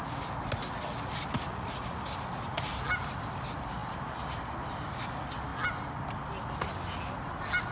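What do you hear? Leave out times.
Boxing gloves smacking in sparring.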